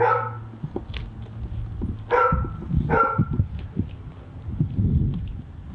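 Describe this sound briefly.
Dogs barking repeatedly, in runs of two or three barks with short pauses between.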